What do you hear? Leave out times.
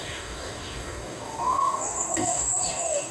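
Several birds calling at once.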